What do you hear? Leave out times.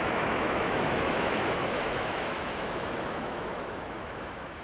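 Atlantic Ocean surf breaking on a sandy beach: waves crash and wash up the shore in slow swells.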